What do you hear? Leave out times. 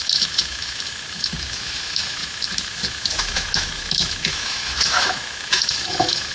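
Fingers and fingernails fitting a rubber switch boot into the BLF Q8 flashlight's aluminium body.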